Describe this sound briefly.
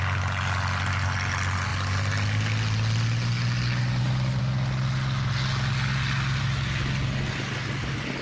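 Boeing B-17G Flying Fortress's four Wright Cyclone radial engines droning with a deep, slowly shifting note.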